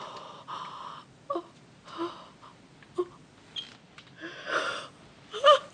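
A woman's breathy gasps and short sobbing cries in separate bursts, the loudest at the start and another pair near the end.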